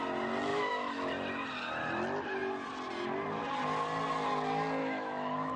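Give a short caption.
Car engine revving hard while the car spins donuts, its tires squealing continuously on the pavement. The revs rise and fall over and over.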